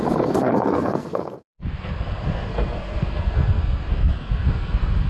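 Wind buffeting the camera microphone: a loud, gusty rush for about two seconds, then a brief cut to silence, followed by a quieter, steady low wind rumble.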